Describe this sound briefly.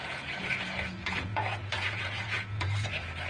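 A metal spoon stirring thick flour-and-cornstarch batter in a stainless steel bowl, scraping the sides, with many quick clicks as it knocks against the metal. The batter is being beaten until no lumps are left.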